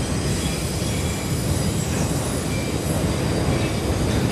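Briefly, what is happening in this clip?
Freight cars rolling past close by: a steady rumble of steel wheels on rail, with a thin high-pitched squeal from the wheels running through it.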